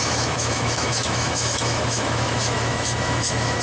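Soft, irregular scratchy rustles, several a second, over a steady low hum.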